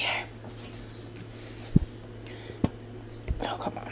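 A breathy sound at the start, then three soft knocks about two, three and three and a half seconds in. They come from handling a plastic squeeze bottle of honey Dijon mustard held upside down over a steel measuring cup, with the mustard slow to come out.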